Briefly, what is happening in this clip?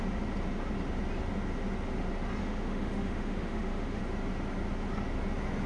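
Scania compressed-natural-gas engine of an articulated city bus idling steadily, heard from inside the passenger cabin.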